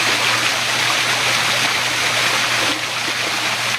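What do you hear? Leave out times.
Steady rush and splash of water falling down a small waterfall, with a low steady hum underneath.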